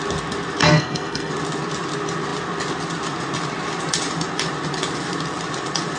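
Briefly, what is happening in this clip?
Kitchen background while food cooks on the hob: a steady hum.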